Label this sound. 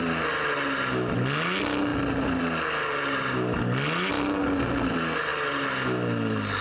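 car exhaust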